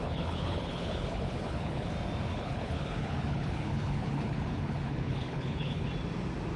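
Busy city road traffic: a bus, motorcycles and cars running past, with a steady low engine rumble.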